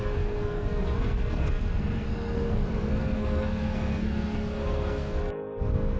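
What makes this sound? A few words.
engine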